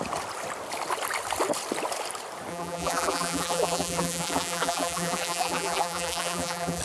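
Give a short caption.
River water splashing and sloshing close by over the steady rush of the current.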